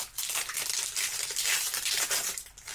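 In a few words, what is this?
card wrapper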